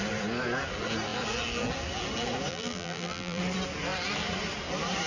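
Several motocross bikes racing, their engines revving up and down, with pitches rising and falling over one another.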